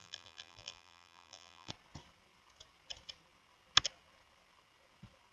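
Light, irregular clicks of a computer keyboard and mouse being used to enter and paste values into a spreadsheet, a dozen or so taps with a sharp pair about four seconds in.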